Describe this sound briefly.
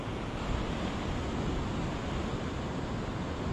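Ocean surf washing onto a sandy beach: a steady rushing noise that swells and eases gently.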